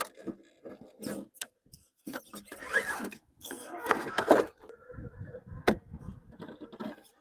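Redcat Ascent RC rock crawler clambering over rocks: its electric motor and gears whine on and off while the tyres and chassis scrape and knock against stone. There is a sharp loud knock about four and a half seconds in as the truck tips and lands, and a steadier motor whine follows.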